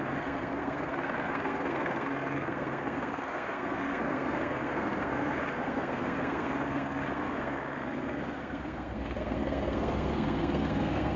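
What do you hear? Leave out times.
AS350 Squirrel-type single-engine helicopter hovering low, its rotor and turbine running steadily, with rotor downwash blowing over the ground to dry an unsealed road.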